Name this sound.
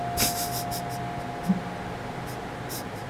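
clicks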